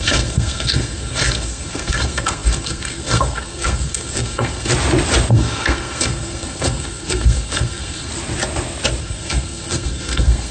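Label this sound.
slime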